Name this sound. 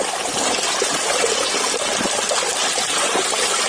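water pipe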